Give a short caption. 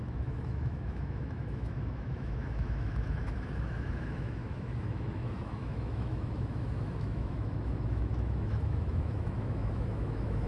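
Road traffic on a city street.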